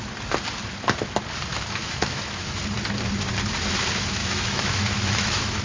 Isleornsay, Skye, Scotland, UK - Waiting Out a Storm: Anchored (Part 1)
Recorded with a stereo pair of DPA 4060s into a SoundDevices MixPre-3.